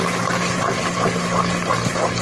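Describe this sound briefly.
Wooden spoon stirring and scraping a thick spiced onion paste in a metal pot.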